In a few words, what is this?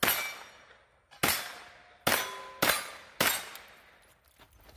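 rifle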